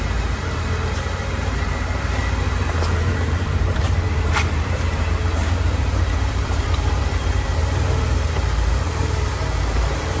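Low, steady rumble of a 1960 Oldsmobile Super 88's fuel-injected 394 V8 idling. A single short click about four and a half seconds in.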